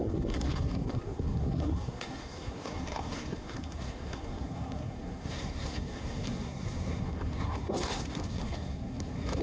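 Styrofoam shipping box being worked open, foam rubbing and scraping under the hands and a blade, with a sharp click about two seconds in and a brief, louder scrape or crack about seven and a half seconds in.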